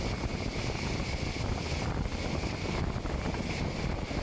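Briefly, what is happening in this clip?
Passenger train running along the track, heard from a window of the carriage: a steady rolling rumble mixed with wind rushing over the microphone.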